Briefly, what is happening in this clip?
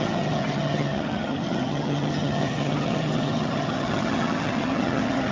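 Caterpillar D6R XL bulldozer's diesel engine running hard under load as the blade pushes soil and rock, its pitch sagging and recovering several times.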